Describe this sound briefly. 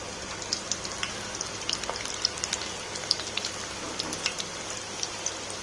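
Corn pakoras deep-frying in hot oil in a steel pan: a quiet steady sizzle studded with many small irregular crackles and pops as the batter cooks.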